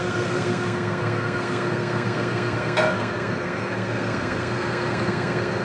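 Grizzly G0856 8-inch jointer with a helical carbide cutterhead running steadily as a board is pushed across it, a fairly quiet, even hum with a few held tones. A single short click a little past halfway.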